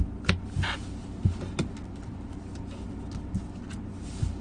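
Tarot cards handled and set down on a table: a few sharp taps and short papery rustles over a faint steady low hum.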